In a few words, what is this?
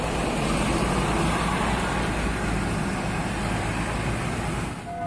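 bus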